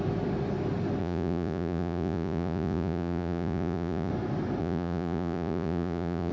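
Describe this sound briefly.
Large twin-column vertical turning lathe running under power: a steady mechanical hum with a constant tone and no change in speed.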